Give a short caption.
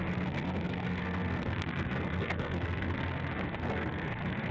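A ship's engine running steadily under way, a constant low drone with a deep hum, over a steady rush of water.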